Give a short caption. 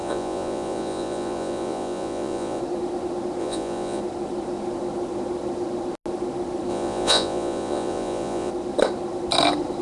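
Scattered clicks and taps of small plastic parts being handled and pried as a handheld device's top screen is taken apart, over a steady hum.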